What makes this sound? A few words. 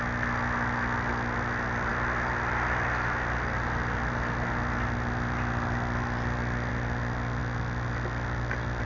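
hum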